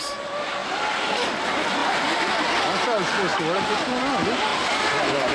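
River rapids rushing, with the whine of small electric RC jet boats' motors rising and falling as they are throttled.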